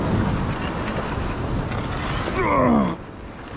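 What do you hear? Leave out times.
Ocean surf washing against a granite rock ledge, with wind on the microphone.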